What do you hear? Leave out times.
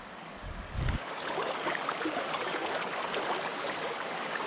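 Creek water running steadily over rocks.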